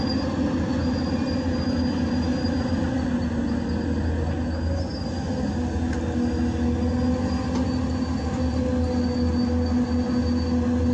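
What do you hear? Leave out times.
Hyundai hydraulic excavator's diesel engine running steadily under load, with a high hydraulic whine that comes and goes as the arm works.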